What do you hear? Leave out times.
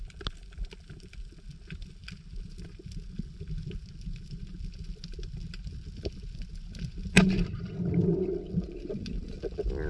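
Muffled underwater noise as picked up by a submerged camera: a steady low rumble with scattered sharp clicks and snaps.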